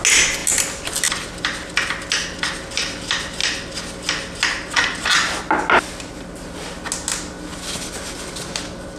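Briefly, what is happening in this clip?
Hammer blows on metal, knocking a drive shaft out of a car's manual transaxle by force rather than the proper way.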